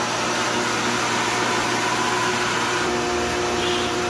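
Electric chakki flour mill grinding wheat into atta, its belt-driven motor and grinder running steadily: a constant hum with several steady tones over an even hiss.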